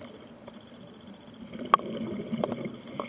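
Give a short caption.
Underwater sound of a scuba diver's regulator.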